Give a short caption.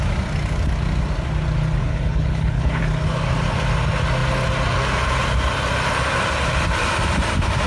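Diesel engine of a small crawler bulldozer running steadily as it pushes dirt.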